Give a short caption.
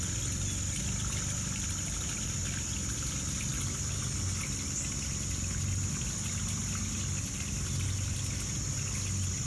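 Steady background hum with a continuous thin high-pitched whine and a faint hiss, unchanging throughout.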